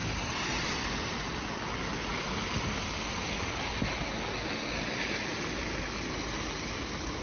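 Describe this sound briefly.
Steady rain with traffic on a wet street: tyres hiss and swell as cars pass now and then.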